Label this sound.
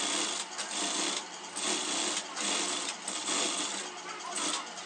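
sewing machine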